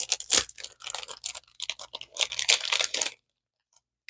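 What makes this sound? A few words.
packaging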